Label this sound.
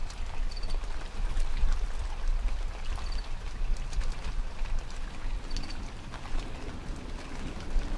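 rain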